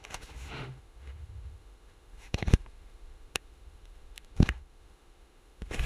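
Handling noise on an action camera: rubbing, then three sharp knocks about a second apart, as the camera and the drone it is on are held by hand. There is no motor hum.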